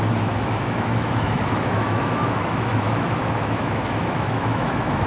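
Steady wind rumbling on the microphone outdoors: an even low rumble and hiss with no distinct events.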